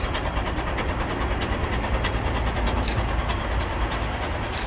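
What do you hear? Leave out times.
Distant steady rumble of the Bulleid West Country class steam locomotive 'City of Wells' working toward the listener along the line, with no distinct exhaust beat yet.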